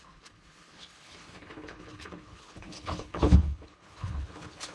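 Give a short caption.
Irregular knocks, bumps and rustling as a boa constrictor strikes and wraps its coils around a whole chicken held on feeding tongs.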